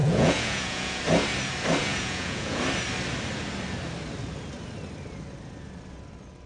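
An engine revving in three or four quick rising surges, then dying away over several seconds.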